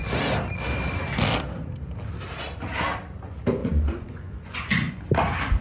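Cordless drill driving a screw into a gypsum ceiling board, its motor whining for a little under two seconds. Light clicks and knocks of handling follow.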